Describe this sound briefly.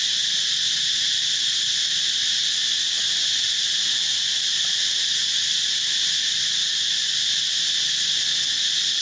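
Insect chorus in tropical forest: a loud, steady, high-pitched drone with a weaker lower band beneath it, unbroken throughout.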